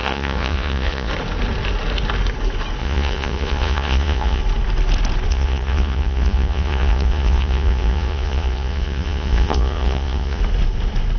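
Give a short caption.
Gravel bike rolling over a dirt and gravel trail: tyres crunching and crackling over stones and grit, the bike rattling, with wind rumbling on the microphone.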